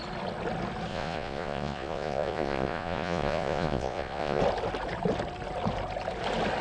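Brushless electric kayak motor running at low power, drawing about 4 amps, with a steady high whine over water rushing past the hull.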